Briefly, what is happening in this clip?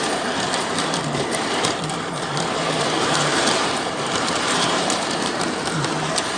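Model freight train cars rolling along the track close by: a steady, busy clatter of wheels on the rails.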